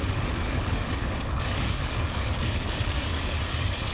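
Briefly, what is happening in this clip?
Wind rushing past a helmet-mounted camera in skydiving freefall: a loud, steady blast of air with a deep rumble under a hiss.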